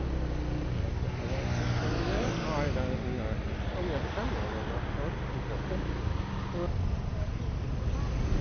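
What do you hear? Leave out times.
Riding a small motor scooter through traffic: its engine runs steadily under road and traffic noise from the cars and motorbikes around it.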